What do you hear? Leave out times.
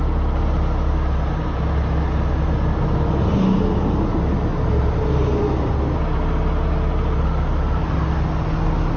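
Heavy diesel truck engine running steadily.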